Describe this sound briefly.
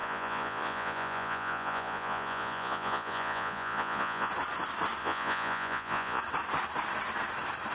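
Steady road and engine noise of a moving car, heard from inside the cabin, with a long freight train of hopper cars rolling on the parallel track.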